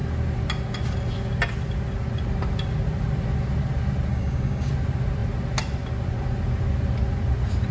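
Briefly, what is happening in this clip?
A steady low mechanical hum, with a dozen or so light, sharp metal clicks and taps scattered through it as a dial indicator on its bridge and a piston are handled on a bare cast-iron V8 engine block.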